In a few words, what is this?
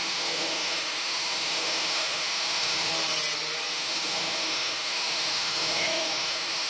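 angle grinder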